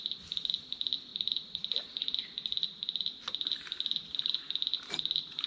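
Chorus of small calling animals: high-pitched, rapid pulsed chirps in short trains, repeating a few times a second without a break.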